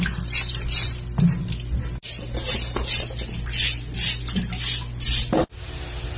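Potatoes being handled by hand: a run of short scraping and rustling sounds, a few each second, as the potatoes are picked over and turned in the hand.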